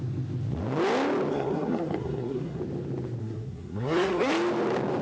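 Car engine idling, revved twice about three seconds apart, each rev climbing quickly and falling back to idle.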